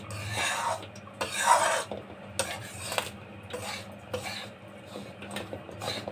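A flat metal spatula scraping and stirring a dry, crumbly mix of roasted gram flour, powdered sugar and nut powder in a metal kadhai. It makes repeated rasping strokes with small clicks of metal on metal, the loudest strokes in the first two seconds.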